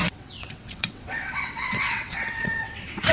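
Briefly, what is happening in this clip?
Koi fish being scaled against a boti blade: quick rasping scrapes and clicks, with chickens clucking in the background.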